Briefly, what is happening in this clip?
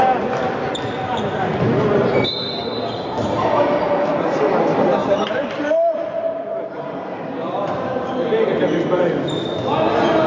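A handball bouncing and thudding on a wooden sports-hall floor during play, with players calling out to each other, echoing in a large gym hall.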